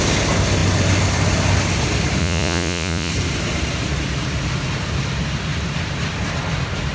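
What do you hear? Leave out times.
Norfolk Southern freight train passing close by.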